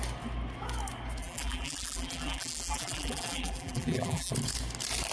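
Foil trading-card pack wrapper crinkling and being torn open by hand: irregular crackles and rustles.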